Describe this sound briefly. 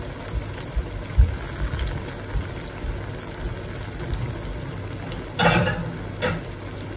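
Battered banana fritters frying in shallow oil in a pan: a steady sizzle, with a few sharp clicks and pops scattered through it.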